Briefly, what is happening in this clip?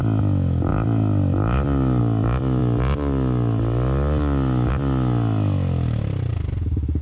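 Yamaha R15 V4's 155 cc single-cylinder engine through an aftermarket exhaust with its dB killer removed.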